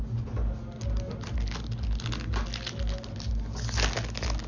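Foil wrapper of a Pokémon card booster pack crinkling and tearing as it is opened by hand: scattered crackles, with a louder burst of crinkling about four seconds in.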